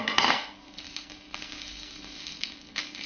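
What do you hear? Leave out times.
Kitchen handling noises as scissors and a filo pastry packet are handled.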